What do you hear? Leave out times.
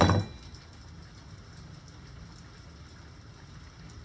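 Handling noise from a knife's steel blade and its broken handle: a few light clicks.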